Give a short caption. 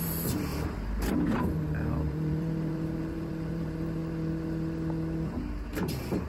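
Hydraulic wheel-lift boom of a Jerr-Dan self-loader tow body being worked, with the 2016 Ford F-350's 6.7 Power Stroke diesel running.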